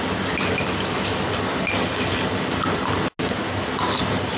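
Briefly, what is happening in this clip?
Eating slate pencil powder mixed with banslochan from a glass bowl: a spoon clicking against the glass and crunchy chewing, as scattered short clicks and crunches.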